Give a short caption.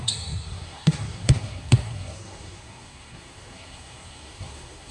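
Basketball game on an indoor hardwood court: the ball bouncing.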